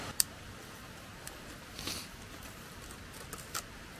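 Hand handling sounds while a fire is being lit: a few sharp, scattered clicks and light knocks over a steady low background rumble.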